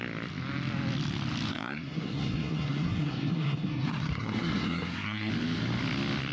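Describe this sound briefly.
Motocross bikes racing, their engines revving hard and dropping off again, the notes of several bikes overlapping, with the pitch sweeping up and down as riders pass.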